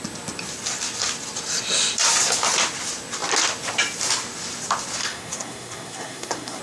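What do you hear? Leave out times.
Typing on a computer keyboard.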